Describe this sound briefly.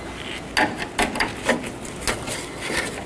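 Phillips head screwdriver backing screws out of the top edge of a plastic truck grille: irregular small clicks and short scraping rubs as the bit turns in the screw heads.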